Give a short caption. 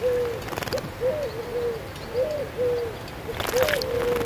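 A female common redstart splashing as it bathes in a birdbath, with sharp bursts of splashing and wing flutters a number of times.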